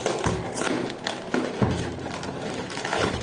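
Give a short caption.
Cardboard parcel being handled and opened by hand: irregular crinkling and crackling of the corrugated box and its packing, with scattered knocks.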